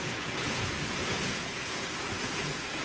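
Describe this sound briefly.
Asian elephants splashing and wading through a shallow pool.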